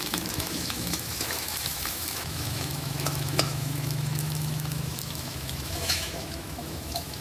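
Sliced onion and green chillies sizzling and frying in hot oil in an iron karahi, stirred with a metal slotted ladle that clicks and scrapes against the pan.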